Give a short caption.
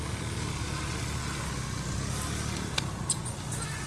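Steady low engine rumble from a motor vehicle running nearby.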